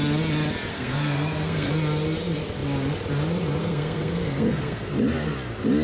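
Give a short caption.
Two-stroke enduro dirt bike engine revving hard, the revs rising and falling quickly as the throttle is worked.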